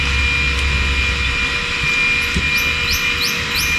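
Outdoor morning ambience: a steady high hiss and hum with a low rumble that stops about one and a half seconds in. From a little past halfway, a bird calls repeatedly with quick rising chirps, about three a second.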